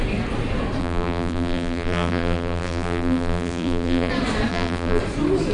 Jiaotong University Station, Shanghai - walking in the station
walking in the station, Binaural recording, Zoom H6+ Soundman OKM II